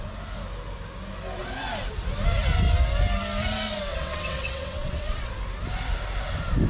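FPV drone's motors and propellers whining, the pitch rising and falling with the throttle as it flies, over a low rumble. It grows louder about two seconds in.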